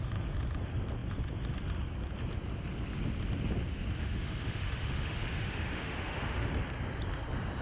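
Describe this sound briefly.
Steady vehicle road noise from driving through heavy rain on a waterlogged road: an even hiss of rain and water spray over a low wind rumble on the microphone.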